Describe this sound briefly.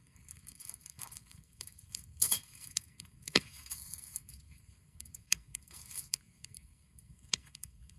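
A tomato being cut and hollowed out on a sheet of aluminium foil: the foil crinkles under the hands while a knife and spoon work the flesh, in short irregular rustles, scrapes and clicks.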